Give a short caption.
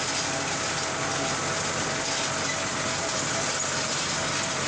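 Farm tractor engine running steadily at working speed while pulling a rotary hay rake through cut alfalfa, with a steady high whine over the engine noise.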